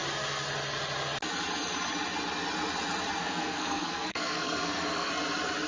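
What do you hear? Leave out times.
Bandsaw running and cutting through wooden blocks.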